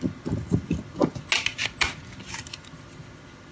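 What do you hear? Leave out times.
Plastic clicks and scrapes of an old Nokia mobile phone being handled and reassembled by hand: a quick run of small knocks.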